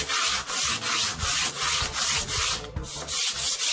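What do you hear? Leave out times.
Steel blade of a Stanley No. 4 hand plane rubbed back and forth on abrasive paper over a glass plate, sanding the rust off the blade.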